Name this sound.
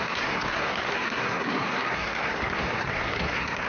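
applause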